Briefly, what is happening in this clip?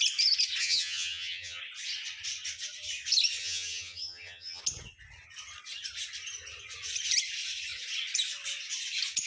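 A flock of lovebirds chattering with many overlapping high chirping calls.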